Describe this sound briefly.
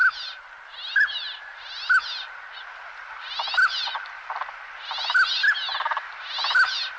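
Northern pintail ducks calling.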